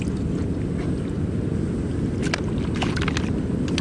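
Steady low rumble of wind on the microphone, with a few short wet clicks and splashes in the second half as a plastic basket and hands work in shallow mud and water.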